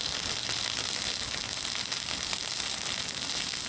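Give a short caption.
Small waterlogged mains transformer overheating with one winding shorted, sizzling and crackling as the water in its windings boils off as steam.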